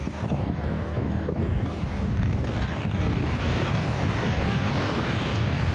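Wind buffeting the microphone with tyre and road noise from a vehicle travelling at highway speed, a steady, loud low rush.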